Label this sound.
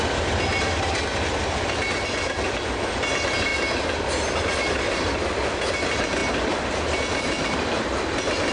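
freight train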